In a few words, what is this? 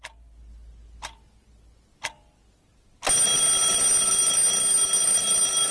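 alarm clock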